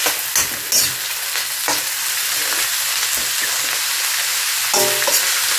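Vegetables sizzling in hot oil in a wok as they are stirred with a spoon, with scrapes and clicks of the spoon against the pan. About four and a half seconds in, a louder knock on the wok rings briefly.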